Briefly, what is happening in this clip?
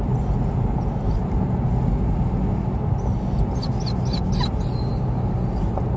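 Car cabin noise while driving on an open highway: a steady low drone of engine and tyres on the road.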